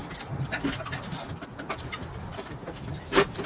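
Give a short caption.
Scattered clicks, knocks and rattles of a steel bumper being handled and fitted against a vehicle's front end.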